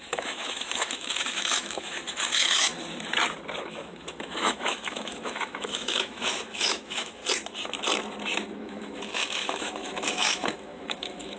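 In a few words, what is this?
paper wrapping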